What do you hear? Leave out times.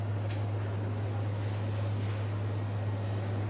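A steady low hum under an even hiss, with a few sharp crackles scattered through it: a basted sea eel fillet sizzling on skewers over a red-hot grill.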